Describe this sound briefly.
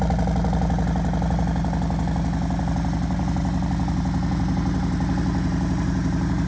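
Harley-Davidson V-twin engine idling cold through a Vance & Hines Pro Pipe 2-into-1 exhaust that has a year and 3,500 miles on it, running loud and steady.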